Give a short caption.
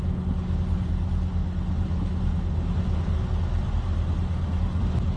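Sailboat's inboard engine running steadily under way.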